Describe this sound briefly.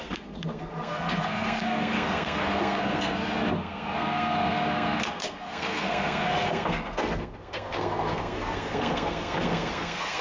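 An original 1920s–30s Express lift travelling: its machinery running with a steady hum.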